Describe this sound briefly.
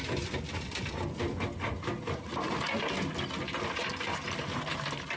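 Herbst tractor-driven jaw crusher crushing stone: a rapid, even knocking of the jaws over the steady hum of the tractor's diesel engine.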